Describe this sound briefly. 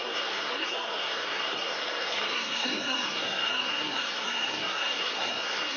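Handheld leaf blower running steadily at full speed with a high fan whine, blowing old grass clippings and dust out of a zero-turn mower.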